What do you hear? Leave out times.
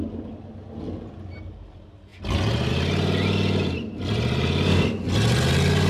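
Dodge 318 V8 in a Jeep DJ-5 postal truck running at low revs.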